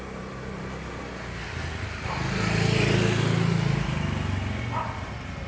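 A motor vehicle passing by: engine noise over a steady low hum swells to a peak about two and a half seconds in, then fades away.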